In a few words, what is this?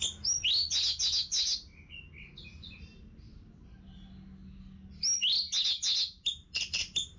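thrush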